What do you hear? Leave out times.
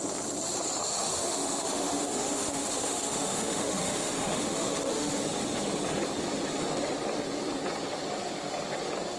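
Model railway trains running on the layout: the locomotives' electric motors hum steadily with running noise from the track.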